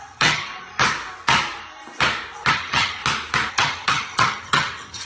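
Basketball dribbled on a bare concrete floor, each bounce a sharp smack that dies away quickly. The bounces come about two a second at first and quicken to three or four a second from about two and a half seconds in.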